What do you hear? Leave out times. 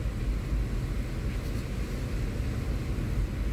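Steady low rumble of a car driving on a wet road, heard from inside the cabin: tyre and engine noise.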